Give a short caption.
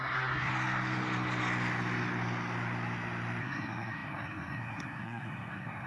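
Electric RC trainer plane in flight: its 2830-size 1300 kV brushless motor and 11x6 propeller buzz at a steady pitch.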